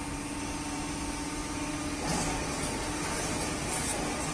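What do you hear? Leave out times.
Horizontal cardboard baler running: the steady hum of its hydraulic power unit and feed conveyor, with one constant tone.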